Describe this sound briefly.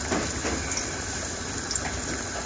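A pot of red lentils boiling hard: irregular bubbling pops over a steady hiss.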